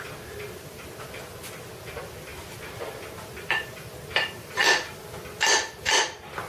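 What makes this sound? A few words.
metal knocking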